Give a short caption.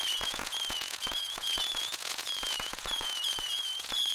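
Saturn missile batteries firing: a rapid string of small missiles, each giving a short high whistle and a sharp crack, over the crackle of a ground fountain.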